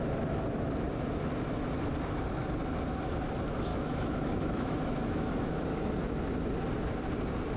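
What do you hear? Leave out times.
Go-kart engine running continuously as the kart laps the track, its pitch rising and falling a little through the corners, under heavy wind and road rush on the camera microphone.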